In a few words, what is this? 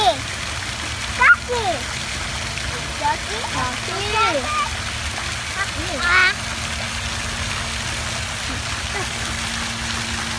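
calls and water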